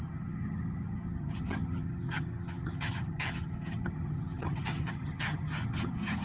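Tennis rally: a tennis ball struck by racquets, two sharp pops about three seconds apart, with footwork scraping on the court between them over a steady low hum.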